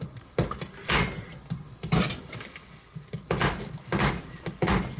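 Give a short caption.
Small kitchen knife chopping a hard Heath toffee bar on a plastic cutting board: about seven sharp knocks as the blade cracks through the toffee and strikes the board, at uneven intervals.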